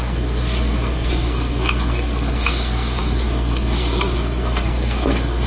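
A person biting into and chewing a baked cheese danish, a faint scatter of small crackles and mouth clicks, over a steady low hum.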